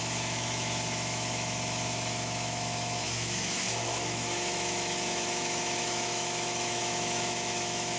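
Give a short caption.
Okuma MU-6300V 5-axis vertical machining center milling a KPM30 steel mold: first a slow-spindle roughing cut at about 1,500 rpm, a steady hum with several ringing tones.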